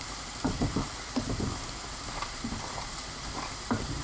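Diced chicken and bacon frying in a pan: a faint, steady sizzle with irregular small pops and crackles.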